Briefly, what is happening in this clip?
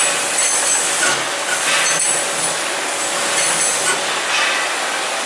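Motorised roller for concrete ridge tiles running, with a steady motor hum and an irregular clatter as its wheeled carriage is pushed back and forth along its rail over the mortar.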